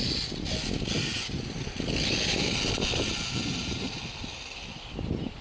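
Electric 1/10-scale RC touring car running on the track: a high, thin whir of its motor and gears that swells about one and a half seconds in as the car comes nearer, then fades off, over a low rumble.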